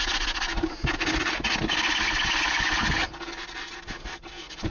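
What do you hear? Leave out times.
A sanding block being rubbed back and forth by hand over filler on a 3D-printed plastic helmet piece, a rough scratchy hiss in repeated strokes.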